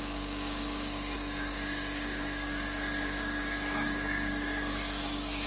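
A steady low electrical hum, unchanging throughout, with no other distinct sound.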